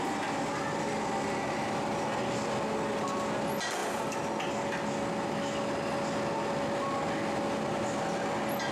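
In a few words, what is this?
punch press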